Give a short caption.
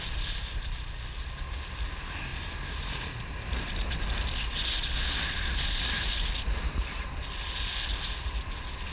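Motorbike riding along a road: wind buffeting the camera microphone, with the engine running underneath in a steady low rumble.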